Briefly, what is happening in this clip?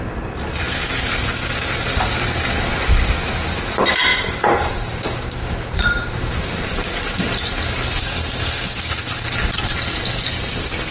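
Floured beef-and-asparagus roll sizzling in hot oil in a nonstick frying pan.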